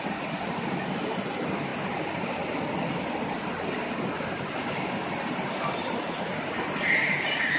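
Automatic rollover car wash machine running with a steady, loud rushing noise and a faint high whine. A brief higher-pitched sound rises over it about seven seconds in.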